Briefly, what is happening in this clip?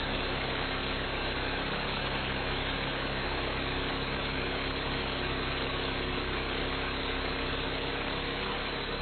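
Homemade band sawmill running steadily on its 11-horsepower gas engine, its band blade sawing lengthwise through a log as the saw head is pushed along.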